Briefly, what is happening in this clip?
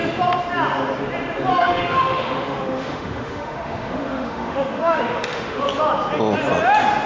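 Footballers shouting and calling to one another across the pitch during play.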